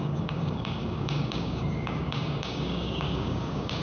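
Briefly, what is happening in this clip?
Chalk writing on a chalkboard: sharp taps and scratches of the chalk as the letters are formed, with a few short high squeaks. A steady low hum runs underneath.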